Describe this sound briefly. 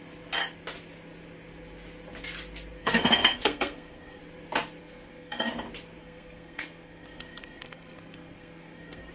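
Cooking-pot and utensil clatter: scattered knocks and clinks of a wooden spatula and pans at a frying pan.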